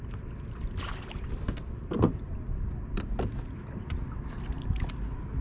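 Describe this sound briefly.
Wind buffeting the microphone over water lapping against a bass boat's hull, with a handful of short splashes and clicks as a small bass is reeled in and swung aboard.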